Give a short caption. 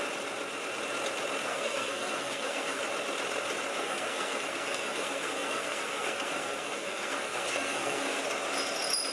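Metal lathe running under power while a cutting tool turns a metal rod: a steady machine noise with a constant hum and a higher whine.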